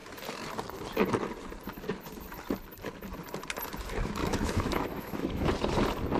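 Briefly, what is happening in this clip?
Mountain bike ridden down a trail: a continuous, uneven clatter of knocks and rattles from the bike and its tyres over the ground, over a steady rushing noise.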